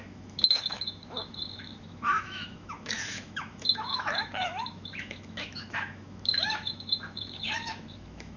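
Budgerigar chattering and warbling in quick squeaky phrases, mimicking speech. A small bell toy tinkles briefly a few times.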